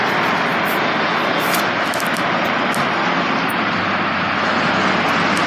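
Steady outdoor background noise with a low traffic-like hum, and a few faint clicks scattered through it.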